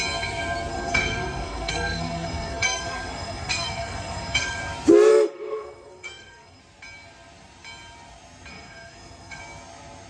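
Steam locomotive bell on Baldwin 0-6-0 No. 58 ringing steadily, nearly two strokes a second, as the engine moves slowly. In the first half it sounds over a loud hiss and rumble of steam. About four and a half seconds in there is a brief low tone, then the hiss and rumble drop away and the bell rings on alone.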